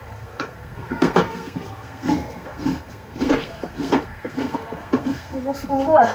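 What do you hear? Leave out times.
Scattered light clicks and knocks of hands working on the plastic and metal parts of a dismantled washing machine.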